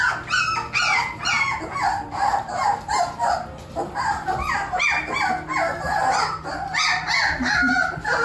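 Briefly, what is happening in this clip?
Young Shepsky puppies, about 19 days old, whimpering and squealing.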